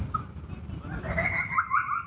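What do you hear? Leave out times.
A football kicked hard on a grass pitch.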